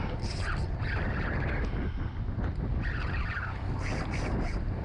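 Steady heavy rumble of wind buffeting the microphone over the wash of choppy water against a boat's hull.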